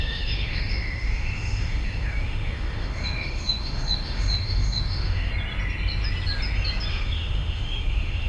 all the mornings of the ... - jun 21 2013 friday 04:26
Maribor, Slovenia, 21 June